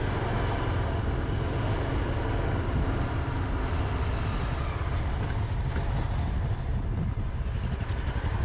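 Vehicle travelling over a rough, unpaved mountain track: a steady, dense rumble of engine and road noise.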